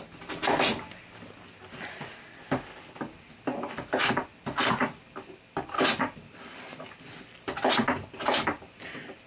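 Kitchen knife chopping raw sweet potato into cubes, with cubes dropped into a glass baking dish: a string of about eight sharp, irregular knocks with quiet gaps between them.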